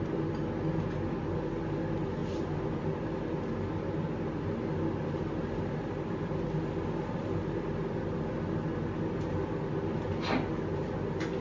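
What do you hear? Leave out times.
Egg-in-toast frying slowly in oil in a nonstick pan over a low gas flame: a steady low rumble with a few small pops and ticks.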